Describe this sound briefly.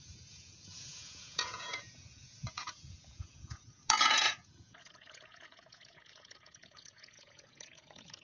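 Cooking in a metal pot over a wood fire: a ladle stirring and knocking against the pot.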